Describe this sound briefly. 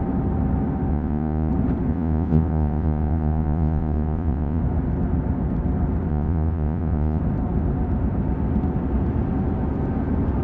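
Steady road noise inside the cabin of a 2005 Ford Explorer Sport Trac cruising on wet pavement: engine and tyre drone with a faint whine that wavers slowly in pitch. A few single light clicks stand out.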